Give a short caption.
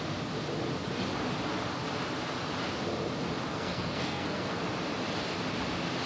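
High-pressure water jet spraying over a dirt bike's frame and wheels: a steady hiss of spray that swells a little as the jet is moved around.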